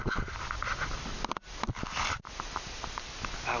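Irregular knocks and clunks of handling around the snowblower and camera, with a low rumbling underneath.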